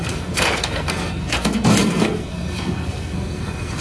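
Street ambience with a steady low hum and several short sharp knocks or clatters, the loudest about two seconds in.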